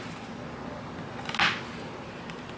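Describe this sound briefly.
Small pointed snips cutting self-adhesive vinyl sticker: a scatter of short, sharp snips and clicks.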